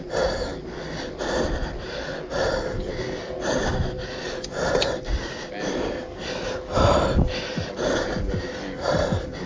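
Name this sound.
breathing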